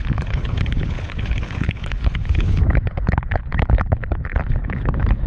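Heavy rain pouring down, with drops striking close to the microphone as a dense run of sharp taps over a low rumble of wind. About two and a half seconds in, the hiss thins and the separate taps stand out more.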